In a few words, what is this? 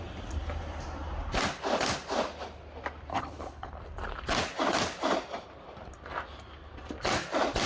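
pistol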